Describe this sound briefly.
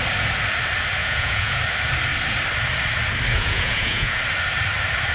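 Freefall wind rushing over a helmet camera's microphone.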